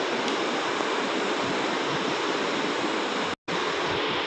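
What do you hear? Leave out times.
A steady, even hiss like rushing air.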